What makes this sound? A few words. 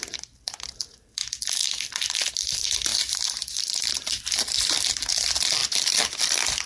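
foil wrapper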